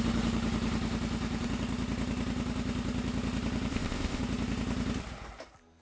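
Polaris Sportsman 850's parallel-twin engine idling steadily and evenly with the throttle fully closed, then switched off about five seconds in.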